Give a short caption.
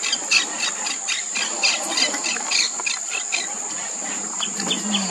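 Steady high-pitched insect drone.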